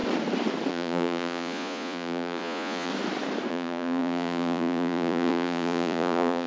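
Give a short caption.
Small boat under way on open water.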